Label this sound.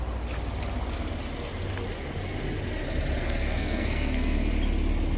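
vehicle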